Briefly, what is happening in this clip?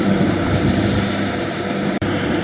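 Diesel engine of a crawler rice combine harvester running steadily under load while it cuts and threshes, a constant engine drone.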